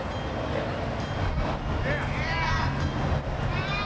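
Steady low background hum, with a high-pitched voice calling out a couple of times in the second half.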